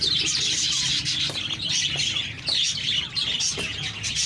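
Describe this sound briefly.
Many small birds chirping without pause, a dense chorus of overlapping high chirps.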